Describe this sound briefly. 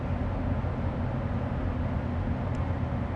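Steady low hum and rumble of a Y500-series electric train standing at an underground station platform.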